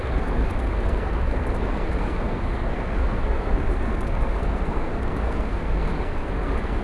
Holiday, Sitting under the bridge, Sunny mild weather, Birds singing, Traffic Sound, Binaural recordings, Zoom H4n+ Soundman OKM II
Taipei City, Taiwan